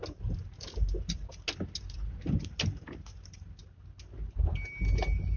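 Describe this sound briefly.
Inside a car bumping slowly over a potholed, rutted dirt road: a low rumble with irregular rattles and knocks from the cabin as the car jolts through the holes.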